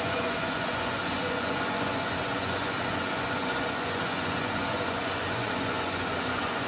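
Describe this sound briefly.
Milling machine spindle running while a drill cuts into a metal block.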